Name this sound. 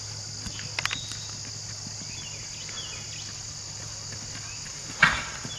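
insects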